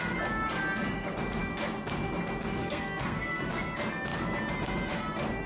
Dětenice, Czechia, in the tavern
a band playing in the Detenice tavern